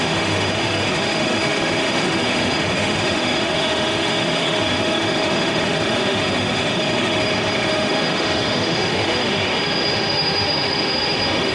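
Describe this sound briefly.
Helicopter in steady flight, heard from inside the cabin: a constant drone of engine and rotors with a steady whine running through it.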